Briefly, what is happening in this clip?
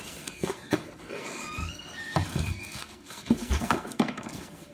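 Cardboard packaging and plastic wrapping being handled: rustling, scraping and light knocks.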